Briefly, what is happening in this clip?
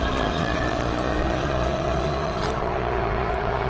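Electric hub-motor whine from an Ather 450X and an Ola S1 Pro accelerating hard in sport mode.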